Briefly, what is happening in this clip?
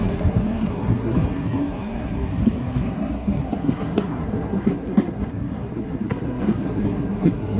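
Nilgiri Mountain Railway passenger train running, heard from an open coach window: a steady rumble and rattle of the coaches, with wheels clicking over rail joints.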